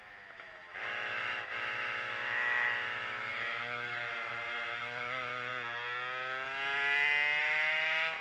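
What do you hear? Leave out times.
A vintage kart's pair of McCulloch 5.3 cubic-inch two-stroke chainsaw engines at racing speed, climbing in pitch on the straights.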